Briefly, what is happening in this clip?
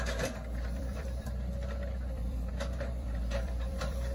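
Hitachi ZX110 excavator's diesel engine running steadily with a constant whine, while the steel bucket teeth scrape and dig through wet soil and roots, giving many short knocks and rattles.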